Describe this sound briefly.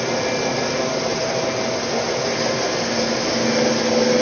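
Industrial grinding machine running with a steady whine of several held tones over a hiss.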